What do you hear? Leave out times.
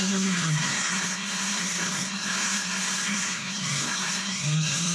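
Dremel rotary tool spinning a wire brush against a rusty tin box lid.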